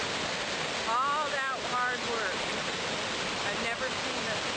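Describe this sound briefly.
Flash-flood water rushing through a desert wash: a steady, dense churn of fast floodwater, with water pouring over a retaining wall.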